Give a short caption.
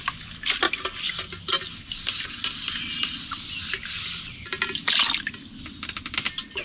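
Soapy water sloshing, splashing and dripping in a plastic collapsible wash tub as a black skillet is scrubbed with a dishcloth, in irregular swishes.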